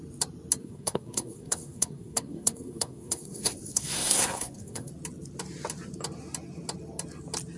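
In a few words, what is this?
ticking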